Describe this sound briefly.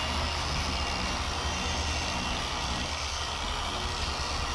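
Electric orbital sanders running against a boat's painted hull, a steady motor whine over the hiss of the pad on the paint: sanding the topcoat before the next coat.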